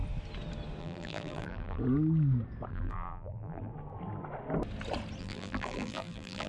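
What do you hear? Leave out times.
Water sloshing around a small boat as a large catfish is fought alongside and netted, with scattered knocks of tackle against the hull.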